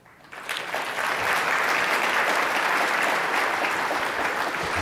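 Audience applauding, breaking out about half a second in after a brief hush and building within a second to a steady level.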